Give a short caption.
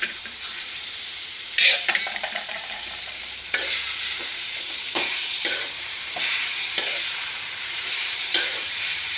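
Marinated chicken sizzling as it fries in an onion-tomato masala in a kadai, with a steady hiss.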